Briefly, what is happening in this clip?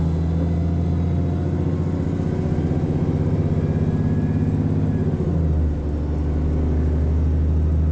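Diesel engine and Voith four-speed automatic gearbox of a VDL DB300/Wright Gemini 2 double-decker bus heard from inside, pulling hard under acceleration while the engine is in limp mode, with a faint rising gearbox whine.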